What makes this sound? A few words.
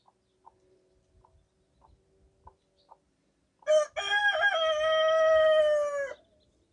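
rooster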